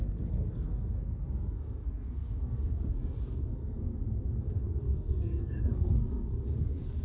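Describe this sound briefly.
Road noise inside a moving car's cabin: a steady low rumble of tyres and engine.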